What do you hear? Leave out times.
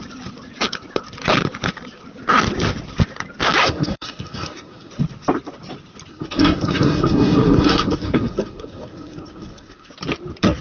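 Industrial sewing machine stitching a jacket zipper in short runs.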